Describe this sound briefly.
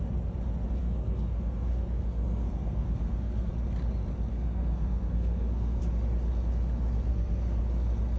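Steady low rumble of a semi-truck's engine and tyre noise heard from inside the cab while cruising on the highway.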